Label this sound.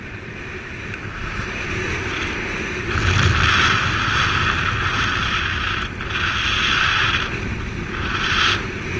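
wind noise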